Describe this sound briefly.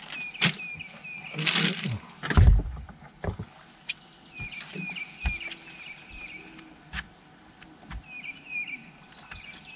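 Sounds on an open fishing boat.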